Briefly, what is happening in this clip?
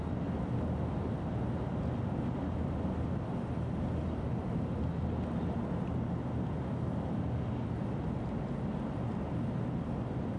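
Steady running noise of a Tokaido Shinkansen bullet train at speed, heard from inside the passenger car.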